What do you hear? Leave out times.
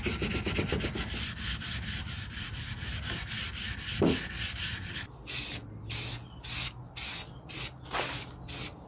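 Hand sanding: abrasive rubbing in quick back-and-forth strokes.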